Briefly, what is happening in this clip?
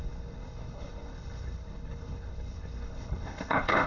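A carving knife set down on a wooden tabletop.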